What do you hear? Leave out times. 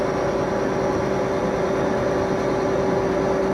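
A steady engine hum with several constant tones.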